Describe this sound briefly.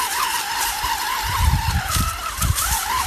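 WLtoys 12428 RC truck driving over sand and dirt: its electric motor whines, rising and falling in pitch as the throttle changes, over a gritty crunch of tyres on the ground.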